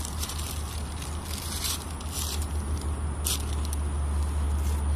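Footsteps crunching and crackling on dry leaf litter and twigs at an uneven walking pace, over a steady low rumble.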